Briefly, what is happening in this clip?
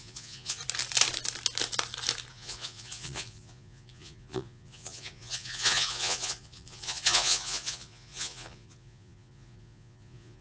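Hockey card packs being torn open by hand, their foil wrappers ripping and crinkling in irregular bursts, with the cards handled in between. A steady low hum runs underneath.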